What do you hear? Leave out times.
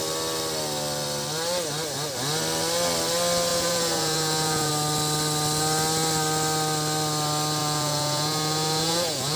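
Maestro Plus CS6500L two-stroke chainsaw running at high revs while cutting into a large wooden stump.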